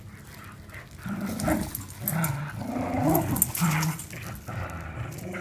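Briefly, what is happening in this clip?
Two dogs growling in play as they tug a plush toy between them.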